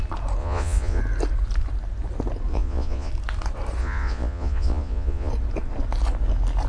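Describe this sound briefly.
Close-miked eating sounds of a man slurping forkfuls of saucy black bean instant noodles, with wet chewing and many small mouth clicks, over a low steady hum.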